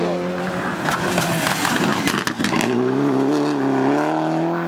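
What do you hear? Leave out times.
Rally cars at speed on a tarmac stage, one after another, their engines revving hard with the pitch climbing and dropping through gear changes and on and off the throttle.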